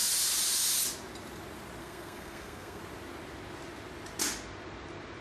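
Paint spray gun, its air pressure turned down to about 14 psi, hissing loudly as it sprays a pass and shutting off about a second in. Two brief blasts of air follow, one past the four-second mark and one near the end.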